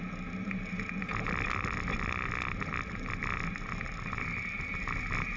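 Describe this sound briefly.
Muffled engine hum and road noise from a moving vehicle.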